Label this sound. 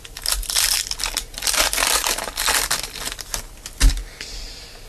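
card pack wrapper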